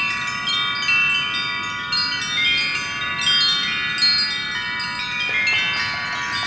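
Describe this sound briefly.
Wind chimes tinkling.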